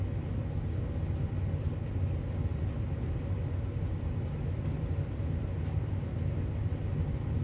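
Steady low hum of a room ventilation fan, with a few faint scratches of sand being rubbed into carpet by hand.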